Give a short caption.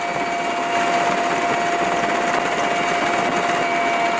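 Steady aircraft engine noise: a constant rushing drone with high whining tones held throughout.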